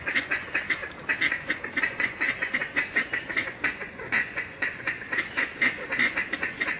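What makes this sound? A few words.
duck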